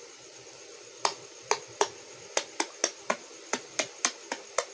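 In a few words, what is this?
water splash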